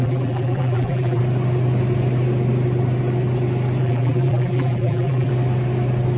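Corn-snack extruding machine running with a steady low hum, a few fainter steady tones above it.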